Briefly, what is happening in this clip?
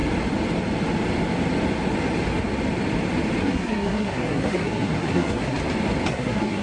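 Steady jet engine noise and rumble heard inside the cabin of a Boeing 777 taxiing at low power.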